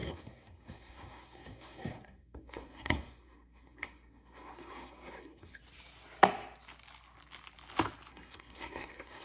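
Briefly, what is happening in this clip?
Packaging being handled and unwrapped: a cardboard mailer box opened with scattered sharp knocks and taps.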